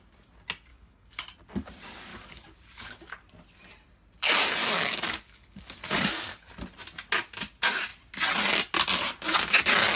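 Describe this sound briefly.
Packing tape pulled off the roll in four long, loud rips and pressed down onto a cardboard box, with rustling and knocks of the box being handled between them.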